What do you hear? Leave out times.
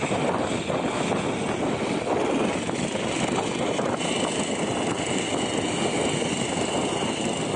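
A boat engine running steadily, with a faint high whine over it and no change in speed.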